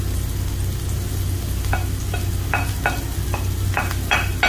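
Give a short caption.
Chopped red onions sizzling in olive oil in a nonstick wok, stirred with a wooden spoon that scrapes and knocks against the pan now and then.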